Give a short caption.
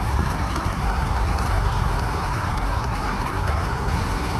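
Eggy bread frying in a pan on a portable gas stove.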